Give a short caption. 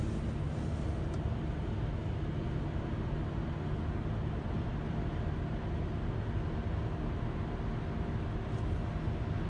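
Steady road and engine noise inside a moving car's cabin: a low, even rumble of tyres and engine at cruising speed.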